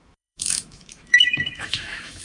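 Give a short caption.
Canon TS3130 inkjet printer printing a page: clicks and a short whir as it starts.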